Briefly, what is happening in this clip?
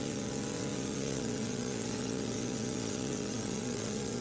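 ATV engine running steadily under way, heard close from the rider's seat.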